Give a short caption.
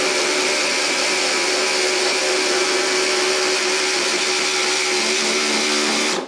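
DeWalt XR cordless jigsaw running steadily as its blade cuts a curve through a 2x6 board.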